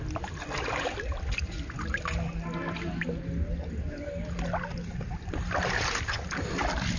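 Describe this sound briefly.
Water splashing and trickling as a hooked fish thrashes in the shallows and is dragged onto the muddy bank.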